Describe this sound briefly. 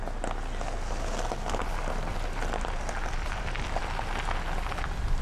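Car and boat trailer tyres crunching slowly over gravel while backing down a launch ramp, a steady crackle of small stones.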